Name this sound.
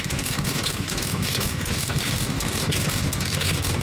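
stationary engine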